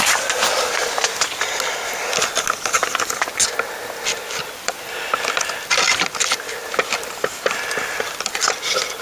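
Camera handling noise: irregular clicks, crackles and rustles as the camera is moved and repositioned, with a couple of louder knocks about five and a half seconds in and near the end.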